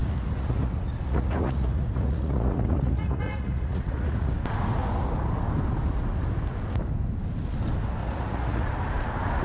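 Wind buffeting the microphone of a camera on a moving bicycle, over the rumble of city traffic. A brief horn-like toot sounds about three seconds in.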